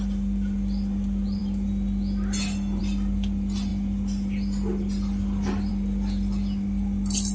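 Oil heating in an iron kadai, giving scattered faint crackles with two louder ones, about two seconds in and near the end, over a steady low hum. Small high chirps repeat every second or so throughout.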